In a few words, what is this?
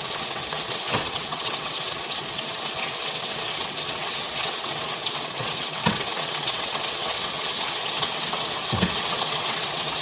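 frying food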